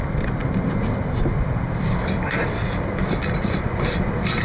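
Steady low background rumble with a few faint, scattered clicks and taps from handling a plastic fuel tank.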